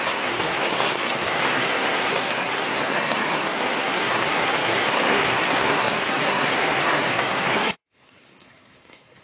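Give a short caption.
Heavy rain falling on leaves and ground, a steady hiss.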